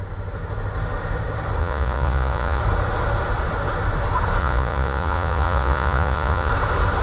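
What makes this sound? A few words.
motorcycle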